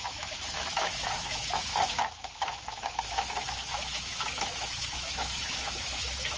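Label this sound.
bamboo splitting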